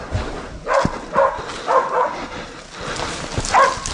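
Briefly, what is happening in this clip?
Kelpie working dogs barking in quick runs of short barks while chasing a wild pig.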